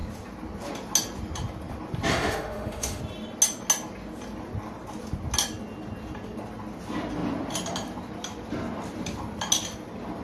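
Metal parts of an antique kerosene fan's stand clinking and knocking together as a cast-metal ring is fitted onto its legs by hand. A handful of sharp clinks are scattered through, a few close together about three and a half seconds in, between quieter handling noise.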